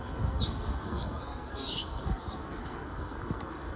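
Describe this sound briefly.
Common rosefinch singing.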